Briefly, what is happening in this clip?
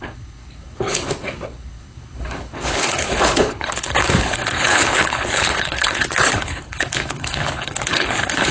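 Clear plastic bags of board-game components crinkling as they are handled and lifted out of the box, with a few sharp crackles.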